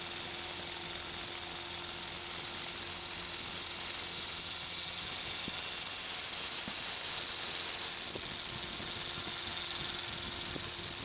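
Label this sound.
RC helicopter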